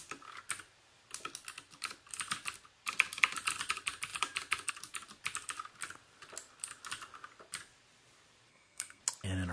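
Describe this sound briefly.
Computer keyboard typing in quick runs of keystrokes with short pauses between them, as code is entered.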